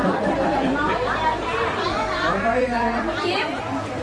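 Several people talking at once: overlapping conversational chatter of a gathered group in a room.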